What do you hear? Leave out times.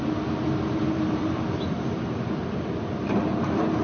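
Steady mechanical rumble of engines.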